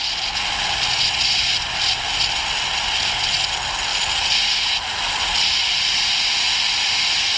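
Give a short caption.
Ducati GT1000's air-cooled L-twin engine running steadily at riding speed, with its low drone easing up and down slightly, under a loud, steady rush of wind and road noise.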